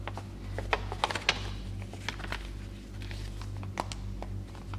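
Paper leaflet being handled and folded: light rustles and small crisp ticks of the paper, several in the first second and a half and a few later. A steady low hum runs underneath.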